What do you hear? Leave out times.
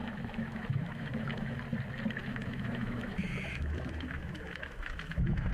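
A scuba diver breathing through a regulator, heard underwater: long stretches of low bubbling rumble from exhaled air.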